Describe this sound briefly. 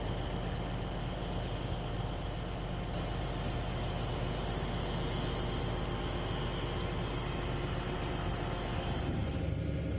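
Tractor engine running steadily under load while pulling a tile plow through the soil.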